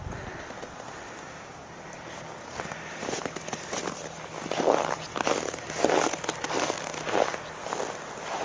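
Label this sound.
footsteps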